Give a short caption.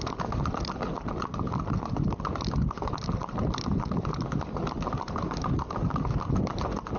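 Horse's hooves on an asphalt road: a rapid, even clip-clop of hoofbeats as the horse moves along at a quick gait.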